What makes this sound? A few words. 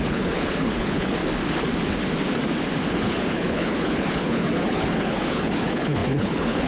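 river water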